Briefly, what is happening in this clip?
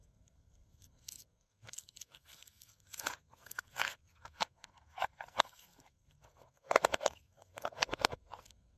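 Hard plastic toy case being handled: fingers tap and click on its plastic surfaces and catch, in irregular bursts.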